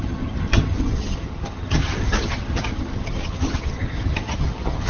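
2015 Topps Valor football trading cards being handled and flipped through by hand: faint sliding and rustling, with two soft clicks about one second and two seconds in.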